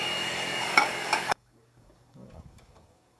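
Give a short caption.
Clinks and knocks of plates and utensils being handled on a kitchen counter, over a steady background noise with a faint high whine.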